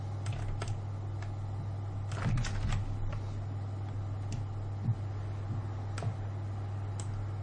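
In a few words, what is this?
computer keyboard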